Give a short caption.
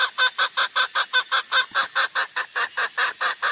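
Junglefowl calls from a bird-lure recording.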